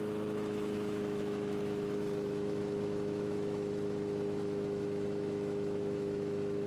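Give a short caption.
Honda push mower's single-cylinder four-stroke engine running steadily on a work stand after a carburettor and governor adjustment.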